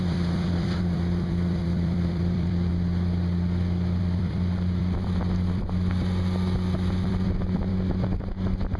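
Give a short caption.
A jon boat's outboard motor revving up.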